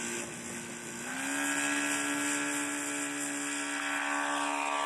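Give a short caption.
Propeller engine of a large-scale radio-controlled Piper Cub model plane throttling up, its pitch rising in two steps as it takes off and growing loud.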